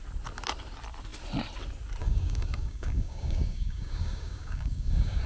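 Low rumbling buffeting and handling noise on a hand-held phone's microphone while walking outdoors, heavier in the second half, with one sharp click about half a second in.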